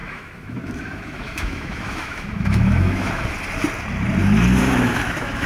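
A Daewoo Matiz's small engine revving in two surges as the hatchback drives through the mud toward and past the microphone, growing louder as it nears.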